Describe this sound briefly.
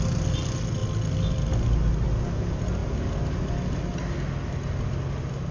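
Motorcycle running at a steady riding speed, with engine and wind noise heard from the rider's position on the bike.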